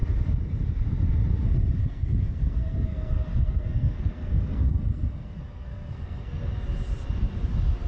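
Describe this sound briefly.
Kintetsu electric train running past on the rails: a steady low rumble.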